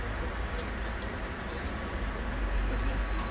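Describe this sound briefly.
Outdoor street background: a steady low rumble with faint, indistinct voices in the distance.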